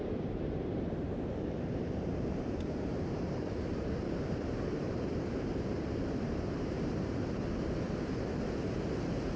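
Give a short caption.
Steady rush of water pouring over a low dam and churning through the foamy river below it.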